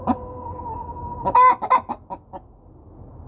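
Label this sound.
chicken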